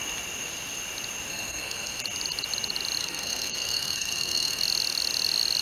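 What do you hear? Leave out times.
Night insect chorus: steady high trills of crickets or katydids.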